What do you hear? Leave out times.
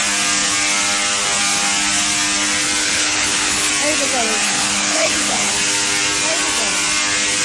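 High-voltage electrical arcs from a spark machine, a loud, steady crackling buzz that runs on without a break, with an electrical hum beneath it.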